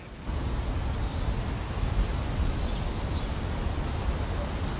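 Outdoor ambience: a steady background rush with a low rumble, cutting in about half a second in, with a few faint bird chirps.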